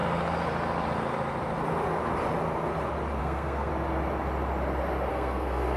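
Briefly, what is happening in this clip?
Heavy trucks driving past on a highway.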